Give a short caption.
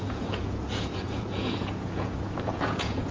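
Close-up eating sounds from a man with a full mouth: chewing and breathing through the nose.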